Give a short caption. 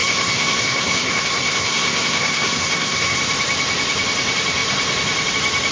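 Face mill on a JOYSUNG LMD4030 portable CNC gantry milling machine cutting a curved metal workpiece. It makes a steady, loud cutting noise with a constant high whine.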